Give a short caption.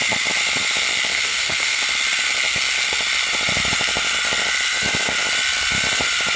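Vacuum cleaner motor running flat out on its own, a loud steady high whine over rushing hiss, being run until it burns out.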